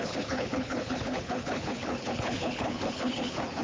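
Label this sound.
steam train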